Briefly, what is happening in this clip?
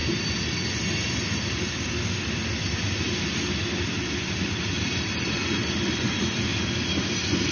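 Freight train of covered hopper cars rolling past at close range: steady rumble of steel wheels on rail under a continuous high squeal from the wheels.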